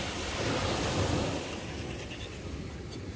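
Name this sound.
ocean waves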